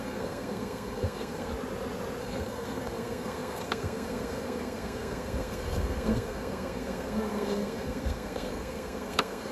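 Honeybees buzzing in a steady hum over an open hive. Two sharp clicks stand out, a few seconds in and near the end.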